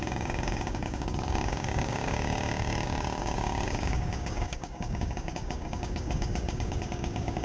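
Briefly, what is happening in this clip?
Small moped engine running steadily as the bike is ridden along a rough dirt track, with a fast, even exhaust chatter.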